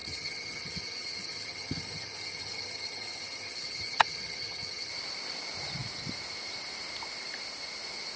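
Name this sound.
insects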